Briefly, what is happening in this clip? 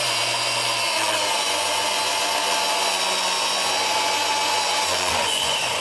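Cordless cut-off tool with an abrasive metal-cutting wheel grinding through a steel fuel injector held in a vise.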